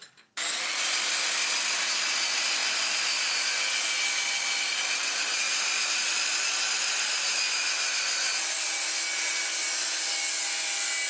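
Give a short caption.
Power tools running almost without a break, a miter saw among them, as boards are cut.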